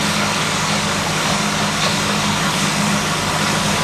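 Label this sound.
steam locomotive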